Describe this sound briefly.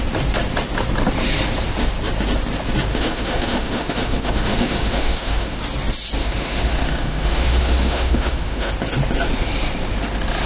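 Graphite pencil scratching on drawing paper in quick, short shading strokes, faint.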